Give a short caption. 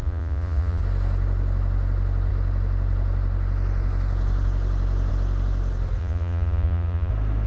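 Narrowboat's diesel engine running steadily at cruising speed, a loud low hum.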